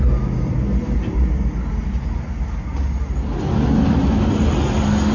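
A motor vehicle's engine running as a steady low hum, growing louder about three and a half seconds in.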